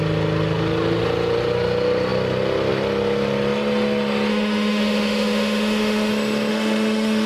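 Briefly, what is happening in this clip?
Dodge Ram pulling truck's Cummins diesel engine running flat out under full load as it drags a pulling sled.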